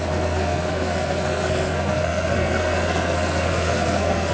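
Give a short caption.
2004 John Deere 9660 STS combine's diesel engine running steadily as the combine drives, with a constant low engine note.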